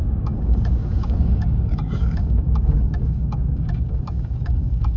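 Car driving, heard from inside the cabin as a steady low road and engine rumble. Over it runs a regular ticking of about three clicks a second, typical of the turn-signal indicator before a turn.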